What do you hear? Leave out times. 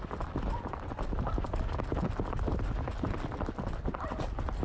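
A horse's hooves clip-clopping on asphalt in a quick, even rhythm as it is ridden along a paved road, heard from the saddle.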